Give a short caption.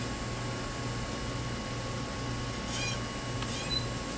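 Steady low electrical equipment hum with a thin high tone above it, and a few faint clicks.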